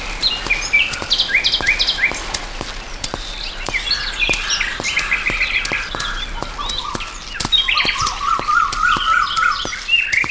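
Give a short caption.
Birds chirping and trilling throughout.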